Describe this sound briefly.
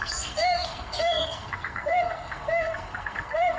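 Wild birds calling.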